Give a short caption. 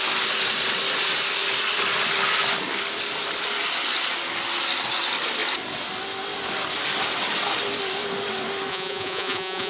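Pressure washer with a turbo nozzle spraying down a greasy engine bay: a steady hiss of water spray over a faint, wavering hum.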